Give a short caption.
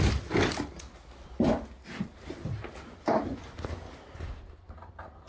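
Scattered knocks and thuds.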